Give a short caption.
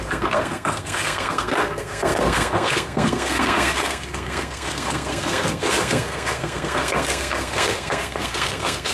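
Irregular rustling, crinkling and scraping of cardboard and plastic packaging as a ring-light box is opened and handled.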